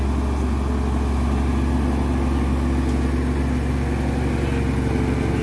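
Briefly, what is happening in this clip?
Komatsu D58E crawler bulldozer's diesel engine running steadily as the machine moves and pushes soil.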